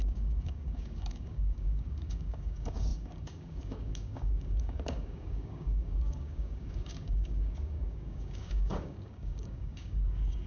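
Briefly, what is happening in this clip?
Light clicks and rattles of laser-cut wooden arm parts, screws and a micro servo being handled and fitted together on a tabletop, with dull bumps of the parts against the table.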